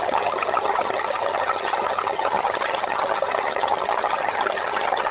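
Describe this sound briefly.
Small forest stream trickling and splashing over rocks in a steady rush.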